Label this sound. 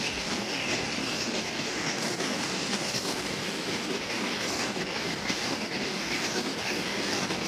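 freight train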